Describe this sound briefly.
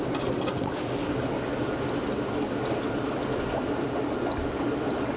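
Steady bubbling and trickling of water from aquarium filters and air lines, over a constant hum, with a few faint clicks.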